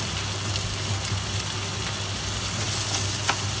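Rice, chicken, onions and peppers sizzling steadily in oil in a paella pan as the rice fries off, over a steady low hum, with a few faint clicks.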